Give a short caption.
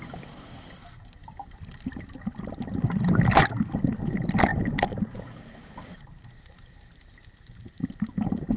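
Underwater sound of a scuba diver breathing through a regulator.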